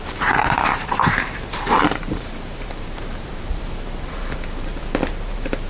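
Paper pages of a large album photobook being turned by hand. The loudest rustle comes about half a second in, with softer rustles near two seconds and a couple of light taps near the end.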